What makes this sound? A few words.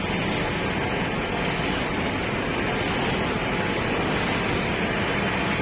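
laminating machine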